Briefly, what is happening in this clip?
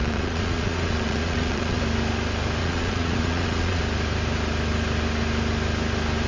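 Steady machine hum.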